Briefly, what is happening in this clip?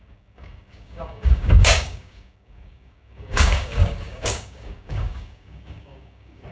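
A short rapier and a spadroon clashing in a fencing bout, mixed with fencers' footfalls and stamps on foam mats. There are four flurries of sharp knocks.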